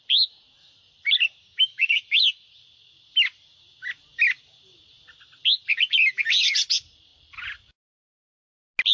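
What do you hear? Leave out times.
Red-whiskered bulbuls giving the harsh, agitated chattering 'ché' calls.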